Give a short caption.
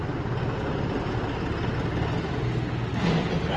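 John Deere 5405 tractor's three-cylinder diesel engine running steadily at low revs as the tractor moves off slowly.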